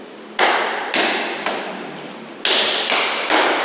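Sharp smacks of pencak silat strikes and blocks landing between two sparring fighters: two loud cracks, a couple of softer ones, then three more in quick succession. Each one echoes off the hard tiled walls and floor.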